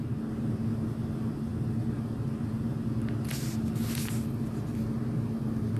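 A steady low background hum holding one low tone, with a few soft clicks about three and four seconds in.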